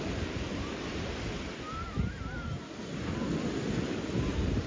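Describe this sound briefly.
Small waves breaking and washing on a sandy beach, with wind gusting on the microphone in uneven low rumbles.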